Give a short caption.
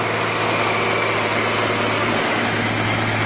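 Fiat 180-90 tractor's six-cylinder diesel engine working under load while pulling a mounted plough through the soil.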